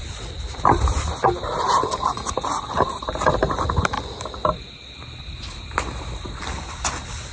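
Steady high trill of night insects, with a few scattered knocks, the loudest about one and a half seconds in.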